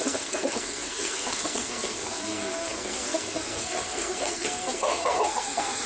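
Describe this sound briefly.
Domestic chickens clucking faintly.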